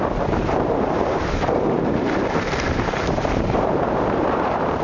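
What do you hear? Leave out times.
Wind rushing over the camera microphone of a skier going downhill at speed: a loud, steady roar.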